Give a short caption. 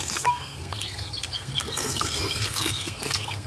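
People chewing, smacking and tearing at roasted crocodile meat, with many short, irregular crackles and wet mouth sounds.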